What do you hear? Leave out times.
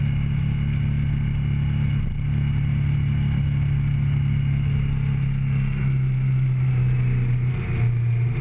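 Motorcycle engine running steadily while riding at road speed.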